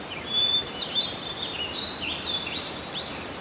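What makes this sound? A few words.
bird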